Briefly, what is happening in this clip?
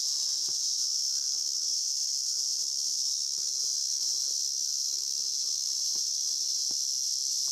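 A dense chorus of summer insects, a steady high-pitched drone that does not let up. Under it, faint irregular taps of footsteps climbing stone steps.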